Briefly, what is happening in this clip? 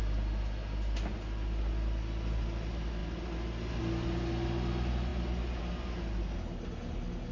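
Dennis Dart SLF single-deck bus engine running under way, heard from inside the passenger saloon near the back: a steady low rumble whose note shifts up and down in pitch several times as the bus pulls away and changes speed.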